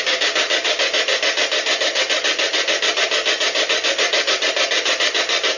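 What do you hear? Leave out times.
Spirit box scanning through radio stations.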